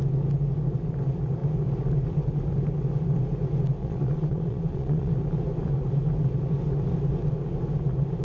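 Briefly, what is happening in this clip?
Steady wind rush and road rumble from riding a road bike at about 23 mph, heard through a bike-mounted camera's microphone.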